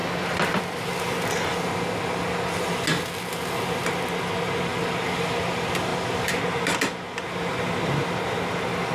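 Steak juices sizzling and bubbling as they reduce in a stainless steel frying pan, with a few sharp clicks of metal tongs against the pan as the steak is moved around. A steady low hum runs underneath.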